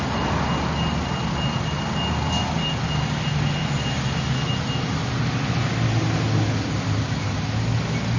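A vehicle engine running steadily with a low hum. A faint high steady tone sounds through the first half and then stops.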